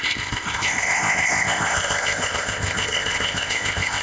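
A boat's engine running steadily with an even, rapid pulsing; it gets a little louder about a second in.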